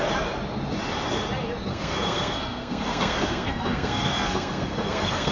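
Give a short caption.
Automatic 12-nozzle candle wax filling machine running, its mesh conveyor carrying empty glass cups toward the filling pumps: a steady mechanical hum with a faint high whine that comes and goes.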